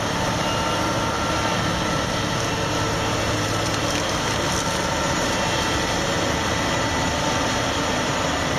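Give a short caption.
Claas Lexion combine harvester running steadily while harvesting corn, a loud constant machine noise of engine and threshing works.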